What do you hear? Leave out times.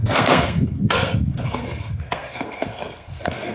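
Hard plastic clicking and knocking as a toy foam-dart blaster and its drum magazine are handled and fitted together.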